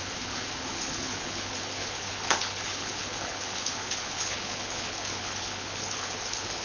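Eggs frying with onions and tomatoes in oil in a pan: a steady, soft crackling sizzle, with one slightly louder crack about two and a half seconds in.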